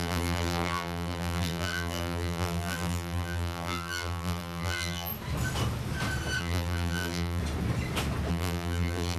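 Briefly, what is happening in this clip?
Sleeper train running on the rails: a steady low rumble with frequent rattling clicks and brief high squeaks.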